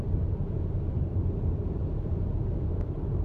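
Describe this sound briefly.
Steady low rumble of a car driving at speed, heard from inside the cabin: engine, tyre and road noise.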